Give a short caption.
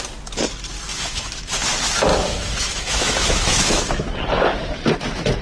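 Plastic trash bags rustling and crinkling as they are poked and dragged with a reacher-grabber tool inside a dumpster, with scattered clicks and a few louder knocks.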